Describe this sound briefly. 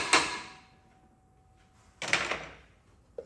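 A hammer striking metal parts of a differential in a workshop: a quick run of about seven ringing blows.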